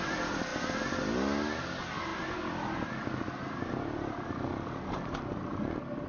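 Trials motorcycle engine revving in short bursts, its pitch rising quickly about a second in as the bike climbs over concrete blocks. A few sharp knocks sound about four and a half seconds in.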